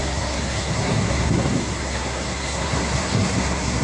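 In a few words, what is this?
tractor engine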